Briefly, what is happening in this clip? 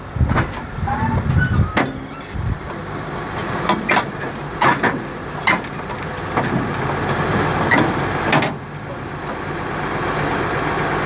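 Caterpillar D6N LGP crawler dozer's diesel engine running under load as it crawls up onto a lowboy trailer.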